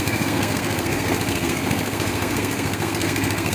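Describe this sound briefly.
Large band sawmill running, a loud, steady machine drone that holds unchanged throughout.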